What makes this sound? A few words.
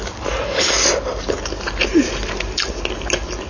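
chewing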